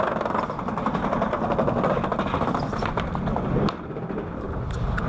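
Skateboard wheels rolling on a wooden plank boardwalk: a steady rumble with rapid clacks as the wheels cross the plank seams. A sharp knock comes about four seconds in, and the rumble is quieter after it.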